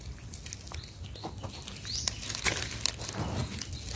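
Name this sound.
digging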